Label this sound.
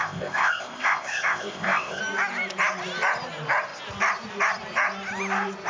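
dog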